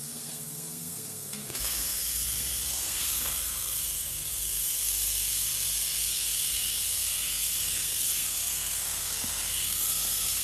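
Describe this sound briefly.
Airbrush spraying paint.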